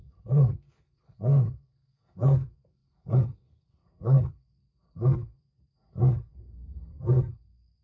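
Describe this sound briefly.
Male lion roaring at close range, a full roaring bout. It opens with several long moaning roars that fall in pitch.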